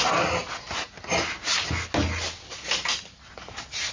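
Folding camp table being handled and folded: irregular knocks, clatter and rustling, with a heavier thump about one and a half seconds in.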